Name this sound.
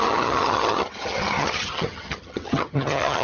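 trowel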